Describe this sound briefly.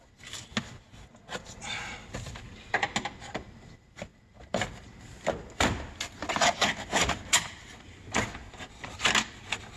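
Plastic interior trim panel of a 2005 Honda Civic's driver's door being pulled off the door: a long run of sharp clicks and knocks with plastic rubbing as the panel is worked loose.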